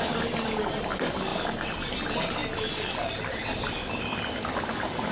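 Thick coconut-milk stew bubbling and popping in an aluminium pan as a metal ladle stirs it, with one sharp tap of the ladle on the pan about a second in.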